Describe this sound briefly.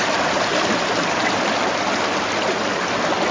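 Steady rushing of a glacial meltwater stream.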